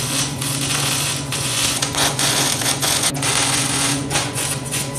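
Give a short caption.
Wire-feed (MIG) welder crackling and sizzling as it lays a bead on steel frame tubing.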